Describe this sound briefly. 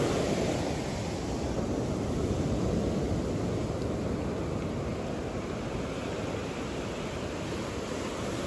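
Surf breaking and washing up a sandy beach: a steady rush of waves that swells and eases now and then.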